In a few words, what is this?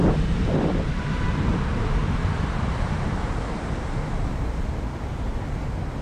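traffic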